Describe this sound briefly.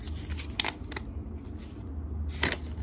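Paper and plastic packaging being handled: an instruction leaflet and a shrink-wrapped box crinkling and rustling in the hands, with scattered sharp crackles, over a steady low hum.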